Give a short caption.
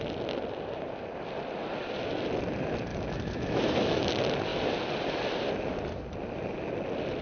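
Wind rushing over a harness-mounted camera's microphone during paraglider flight, a steady roar that swells and eases with the airflow.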